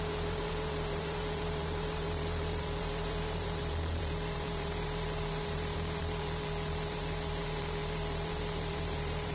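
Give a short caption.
T-Rex 550 RC helicopter in flight, heard from a camera mounted on its own airframe: a loud, steady whine of motor and gears over the rushing noise of the rotors.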